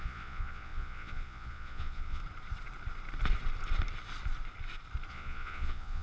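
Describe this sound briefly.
Downhill mountain bike running fast over a rough gravel and dirt trail: a continuous rumble of tyres and wind buffeting the microphone, broken by a few sharp knocks as the bike hits bumps.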